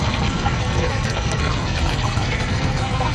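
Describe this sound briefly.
Water running and splashing steadily into the koi pond, a constant trickle.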